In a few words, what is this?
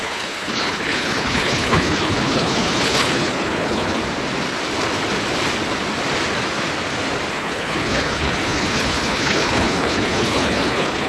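ocean waves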